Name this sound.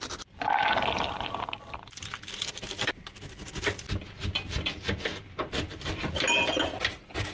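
knife chopping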